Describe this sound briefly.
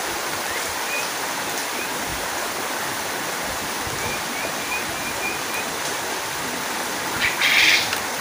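Javan grey-throated white-eye (opior Jawa) giving short series of faint, high chirps, several quick notes at a time, over a steady background hiss.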